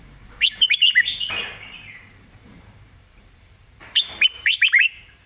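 Red-whiskered bulbul singing two short phrases of quick whistled notes, one about half a second in and another about four seconds in.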